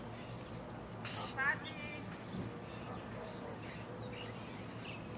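A bird calling: a short, high call repeated about once a second, with a brief run of quick chirps about one and a half seconds in.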